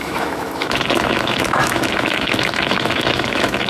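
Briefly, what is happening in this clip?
Thick tteokbokki sauce bubbling and sizzling at a simmer in a stainless steel pan, with scattered sharp clicks of wooden chopsticks against the pan as it is stirred.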